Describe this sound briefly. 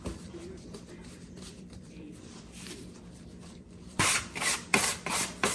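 Baguette dough being rolled and rubbed by gloved hands and a small metal rolling pin on a floured metal sheet.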